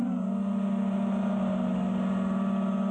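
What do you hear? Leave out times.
FPV quadcopter's brushless motors spinning Ethix Stout V3 propellers, a steady motor-and-prop whine heard through the onboard camera.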